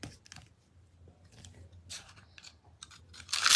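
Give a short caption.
Large clear acrylic stamp block being pressed by hand onto cardstock.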